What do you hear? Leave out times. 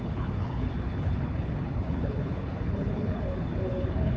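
Steady low rumble of room and traffic noise with people talking, before any playing starts.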